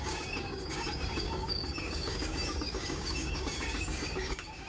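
Steel undercarriage of a tracked logging machine squealing and screeching as it moves, heard inside the cab over the steady rumble of its diesel engine, easing slightly near the end. The squeal is the dry track chain grinding on its rails and rollers, with no mud to lubricate it.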